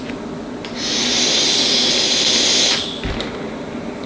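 An e-cigarette being drawn on: a steady hiss of air and vapour through the atomizer that starts about a second in and stops about two seconds later.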